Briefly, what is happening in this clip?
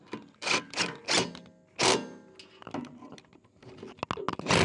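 Bursts of sharp metal clicks, knocks and scraping from a socket on a cordless drill/driver working the exhaust bolts of a riding mower's engine.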